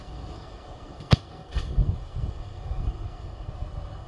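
A football struck once with a sharp thump as a footgolfer kicks it off the tee after a short run-up, followed by a low rumble.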